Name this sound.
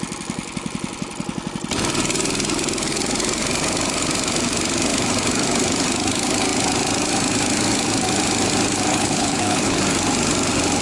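snow tug engine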